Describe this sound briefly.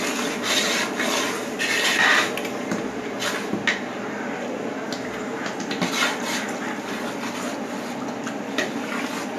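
Long steel spoon stirring and scraping through frying masala in a large aluminium pot, with sharp clinks against the pot now and then over a steady hiss.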